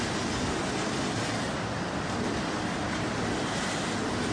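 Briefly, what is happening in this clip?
Water buffalo being hand-milked: streams of milk squirting steadily into a steel bucket, a continuous hiss.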